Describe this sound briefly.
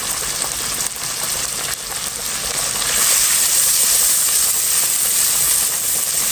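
Chopped bacon and onion sizzling as they fry in oil in a pot, with a few clicks of a spatula.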